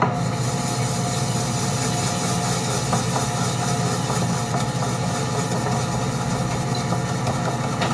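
Dish brush scrubbing baking soda and cleaner paste around the inside of a stainless steel saucepan, a steady scrubbing noise broken by a few light knocks of the brush against the pan. A steady low hum runs underneath.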